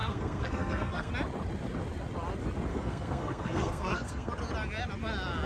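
Wind buffeting the microphone of a phone held out on a moving motorcycle, a loud, steady low rumble with road and engine noise underneath, and a voice breaking through now and then.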